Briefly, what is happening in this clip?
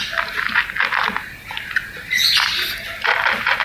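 Angora cat eating dry kibble from a plastic bowl.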